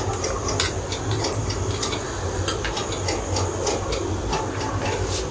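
Metal spoon clinking and scraping against a stainless steel bowl while dal is spooned out onto rice: faint, irregular small clicks, a dozen or so, the sharpest about a second in.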